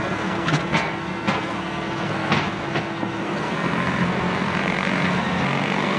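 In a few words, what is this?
loader engine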